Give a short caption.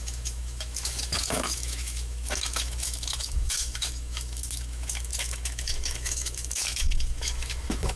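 Plastic pieces of a broken alarm clock clicking and clattering as they are handled and pulled apart by hand.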